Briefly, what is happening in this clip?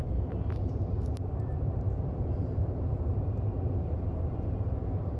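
A car driving at highway speed, giving a steady low rumble of road and engine noise.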